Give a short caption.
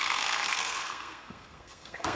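Electric orbital car polisher running steadily with a foam pad, polishing car paint with a finishing polish, with a high steady whine.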